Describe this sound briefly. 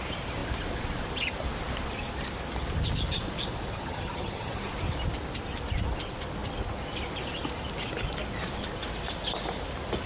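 Goat kids scrambling through straw and over wood.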